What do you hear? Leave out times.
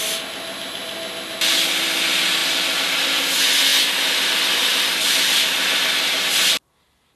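Belt grinder running with steel being ground against the belt.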